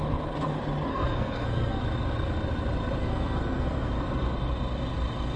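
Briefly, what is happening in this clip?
Motorcycle engine running during a ride in traffic, its low hum shifting in pitch a few times, over a steady rush of noise.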